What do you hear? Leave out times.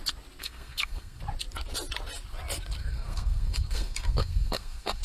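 Close-up eating sounds: a man slurping and chewing springy rice noodles, with many short wet smacks and clicks of the mouth.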